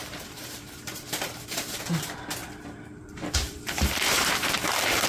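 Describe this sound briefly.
White packing paper crinkling as it is pulled off a rolled diamond-painting canvas.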